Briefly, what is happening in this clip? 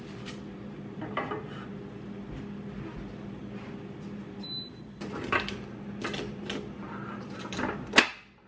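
Kitchen tap running into a stainless steel sink while dishes are washed, with glass and utensils clinking.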